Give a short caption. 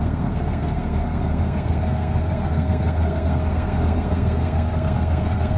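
Wheeled paddy combine harvester running steadily while cutting rice: a continuous low engine hum with a constant higher whine over it.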